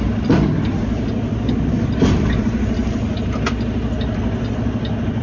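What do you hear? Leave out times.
Semi-truck diesel engine idling steadily, heard from inside the cab.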